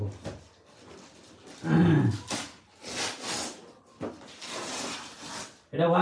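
Gift wrapping paper being rustled and torn off a wrapped box in several noisy bursts, with a brief voice about two seconds in.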